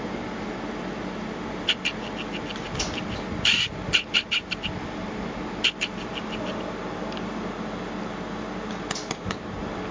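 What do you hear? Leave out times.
Thin sheet-metal lattice parts being handled, clinking and tapping against each other with short metallic rings in several clusters, over a steady machine hum.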